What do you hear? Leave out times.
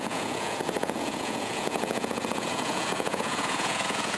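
Several motorcycle engines running and idling together, as a group of riders moves off at low speed.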